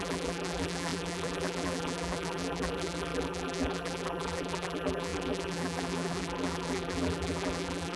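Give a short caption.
Twin-turbocharged 515 ci big-block Merlin V8 in a 1953 Studebaker land-speed car running at high speed, heard from inside the car as a steady, loud rush of wind and engine noise with no change in pitch.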